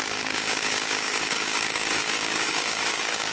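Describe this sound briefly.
Milwaukee M18 FUEL 2960-20 impact wrench hammering steadily as it drives a 6-inch lag screw into wood.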